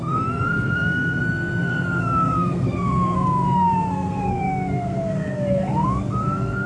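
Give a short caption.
Police car running at a steady speed, heard from inside the cabin.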